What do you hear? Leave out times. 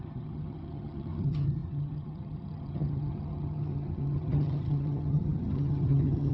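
103 series electric train standing with the steady hum of its on-board equipment.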